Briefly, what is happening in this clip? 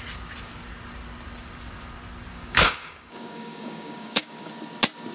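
Finish nailer firing into trim.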